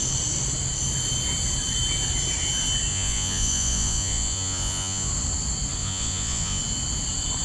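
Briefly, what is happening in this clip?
Steady chorus of insects holding several high, even tones.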